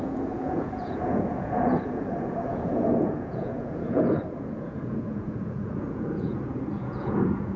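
Outdoor background noise: a steady low mechanical drone, swelling a few times, with faint short high chirps repeating about once a second.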